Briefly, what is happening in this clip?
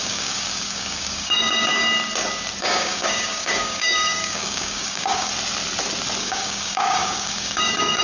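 Chopped capsicum, onion and peanuts sizzling in a metal pan while a metal spoon stirs them, scraping and clinking against the pan.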